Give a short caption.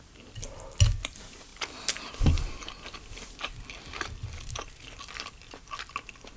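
Close-up chewing and biting of breaded mozzarella sticks: many small crisp crunches of the fried crumb crust over soft chewing.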